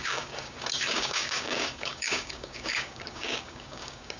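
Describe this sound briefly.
Two children chewing and crunching lentil chips: irregular crisp crunches, a few of them much louder than the rest.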